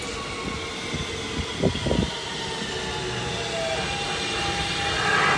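R160B subway train with Siemens propulsion pulling into the station, its motors giving a faint whine that slowly falls in pitch over a low rumble as it brakes, growing louder toward the end, with a brief knock about two seconds in.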